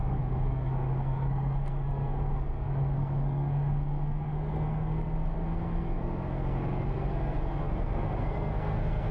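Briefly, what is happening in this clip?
Chevrolet Corvette C5 Z06's LS6 V8 heard from inside the cabin on track, pulling steadily under throttle with its note slowly rising.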